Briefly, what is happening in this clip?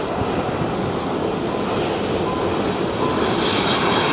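Boeing 777-300ER's twin GE90 turbofans on final approach: a steady jet rumble that grows louder as the airliner passes close.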